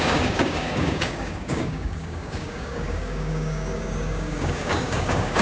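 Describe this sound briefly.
Automated side-loader garbage truck at work: its diesel engine runs steadily while the hydraulic arm whines through its strokes, setting down one cart and lifting the next.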